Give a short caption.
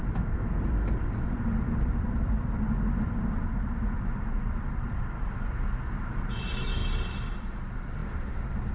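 Car driving on city streets: a steady low rumble of engine and tyres.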